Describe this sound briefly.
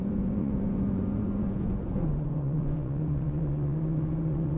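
Honda Civic's D16Y8 1.6-litre four-cylinder engine heard from inside the cabin under way. The engine note climbs slightly.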